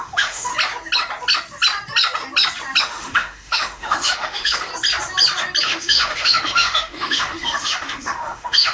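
Chukar partridge (keklik) calling: a rapid run of short, repeated chuk notes, several a second.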